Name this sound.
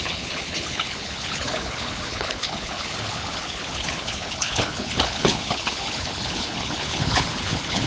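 hailstorm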